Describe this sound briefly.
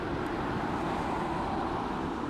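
Airbus A320neo's Pratt & Whitney PW1100G geared turbofan engines running at taxi power.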